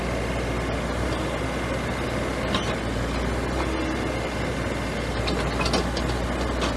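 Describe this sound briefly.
2018 Bobcat E35 mini excavator's diesel engine running steadily under the hydraulics as the machine tracks and turns, with a few short clanks along the way.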